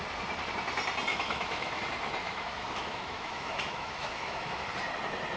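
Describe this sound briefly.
Freight container train rolling past: the wheels of its Koki 104 container flatcars clatter over the rail joints in a steady rumble, with a faint high ringing from the wheels.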